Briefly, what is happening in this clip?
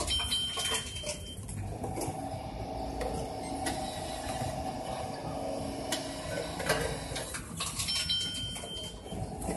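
Reverse vending machine taking in plastic bottles one at a time: a short beep.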